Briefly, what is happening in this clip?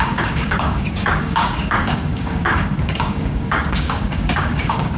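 Table tennis rally: the ball clicking off the table and the paddles in quick, uneven succession, with a short lull before play picks up again. A couple of hits early on are harder and louder than the rest.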